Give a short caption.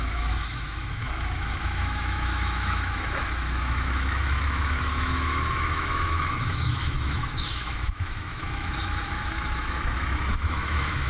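Go-kart engine running at speed, its pitch rising and falling as it is throttled through the corners, over a steady low rumble.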